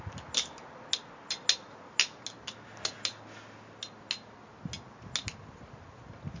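Balisong-style bottle opener (BBbarfly Pro) being flipped by hand: a string of sharp, irregular clicks as its handles swing round the pivot and knock closed and open, about two or three a second.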